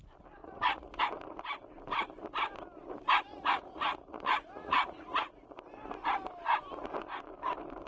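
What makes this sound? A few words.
dog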